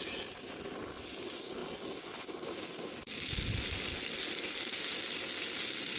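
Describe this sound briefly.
Bratwursts sizzling as they sear in a stainless steel frying pan on a single-burner camp stove.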